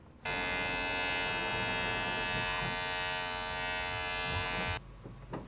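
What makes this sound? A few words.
buzzer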